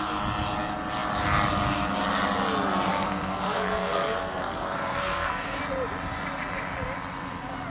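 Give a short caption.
Three Zenoah 38 two-stroke petrol engines of a giant-scale radio-control model aircraft droning together in flight.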